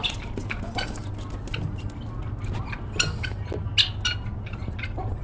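Backyard birds (poultry, chicks and pet birds) giving scattered short chirps and calls throughout, over a low steady rumble.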